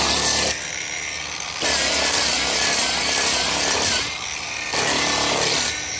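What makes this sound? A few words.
power tools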